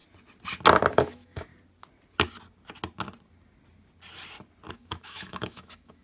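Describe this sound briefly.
Small plastic Q Posket figure being worked onto its ill-fitting base.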